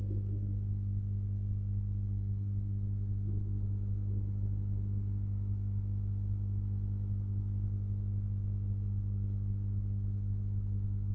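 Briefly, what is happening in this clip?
Steady low electrical mains hum with a stack of evenly spaced overtones.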